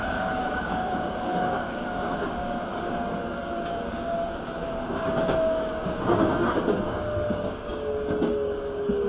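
Toei 5300 series electric train running at speed, heard from the driver's cab: a steady rumble with a motor whine whose two tones fall slowly in pitch as the train slows. Wheels click over rail joints now and then, most of them in the middle.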